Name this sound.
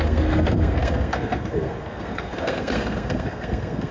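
bird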